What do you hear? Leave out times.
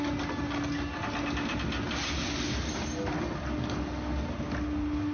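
Pak-Mor rear-loader garbage truck running with a steady hum.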